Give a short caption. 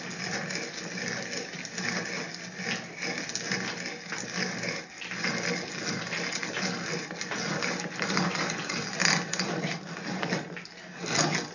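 Auger bit turned by a hand bit brace boring into red oak: a dense, crackly rasping of the bit's cutters shearing wood and lifting chips.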